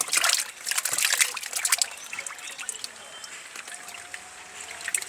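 Tank water splashing as a plastic basket scoops live fish out of a biofloc tank, with the fish thrashing in it. The splashing is heavy for about the first two seconds, then eases to quieter trickling and dripping.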